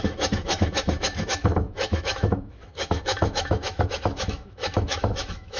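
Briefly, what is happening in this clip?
A metal scraper blade scraping crusted rust and burnt residue off an old cast-iron pot.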